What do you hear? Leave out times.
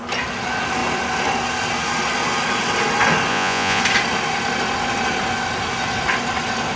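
Metal clicks and clanks with a brief high squeal.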